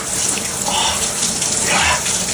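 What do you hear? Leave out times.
Cold water from an overhead rain shower spraying steadily onto a person's head and body and splashing on the shower floor. Over it come several sharp breaths and short exclamations, reactions to the cold water.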